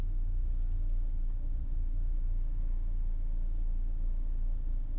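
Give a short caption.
Peugeot 206 driving.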